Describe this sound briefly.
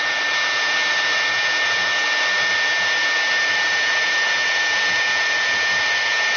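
CNC router spindle running and carving relief into a wooden board, with a steady high-pitched whine over a constant cutting hiss.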